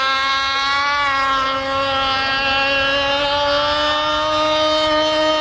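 Radio-controlled racing boat's small engine running at high speed on the water: a steady, high-pitched whine whose pitch creeps slightly upward.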